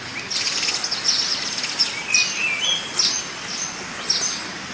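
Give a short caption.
Small birds chirping in short high notes over steady outdoor background noise.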